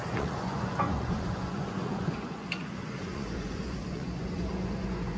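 An engine running at a steady idle hum, with a few light clicks and knocks over it; the low rumble grows stronger about three seconds in.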